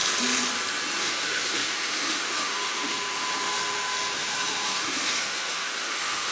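Water running from a salon backwash sink's hand shower over hair and into the basin, a steady rush, as colour product is rinsed out of the hair.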